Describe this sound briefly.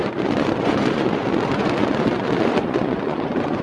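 Wind blowing across the microphone: a steady, loud rushing noise that swells and dips slightly.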